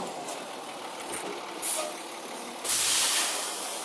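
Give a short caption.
Diesel tractor-trailer stuck in snow.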